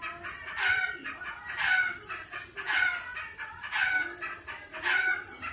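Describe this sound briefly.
Long-tailed shrike (black-headed 'blangkon' cendet) calling in breeding condition.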